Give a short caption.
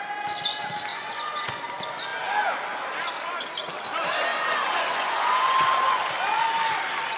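Basketball game court sound on a hardwood floor: a ball bouncing in repeated knocks, short sneaker squeaks, and indistinct shouts from players and the bench, all echoing in a large arena.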